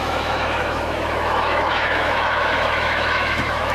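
Jetsmunt TS-166 turbine of a large Feibo Viper RC jet model in flight at a distance: a steady rushing jet noise that swells and eases slightly as the model flies by.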